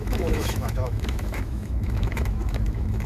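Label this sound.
voice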